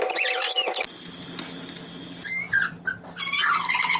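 Rapid high-pitched chirping and squeaking over a faint steady tone, cut off abruptly about a second in. A low hum follows, with scattered softer chirps near the end.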